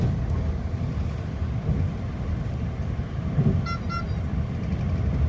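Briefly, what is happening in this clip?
Steady low rumble of a TEMU2000 Puyuma tilting electric multiple unit running at speed, heard inside the passenger cabin.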